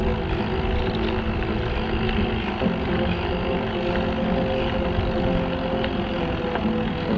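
Wind rumbling on a bike-mounted action camera's microphone during a slow ride, with steady held tones over it that shift in pitch about two and a half seconds in.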